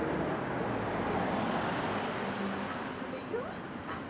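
A road vehicle passing by: its noise swells to a peak in the middle and fades away toward the end.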